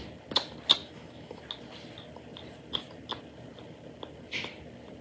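Baseball cards being handled: faint, scattered small clicks and ticks, with a soft brief rustle about four and a half seconds in.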